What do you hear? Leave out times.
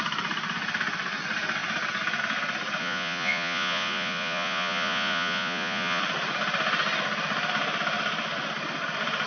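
Steady buzzing drone with a fast pulse, the sound of a cicada chorus.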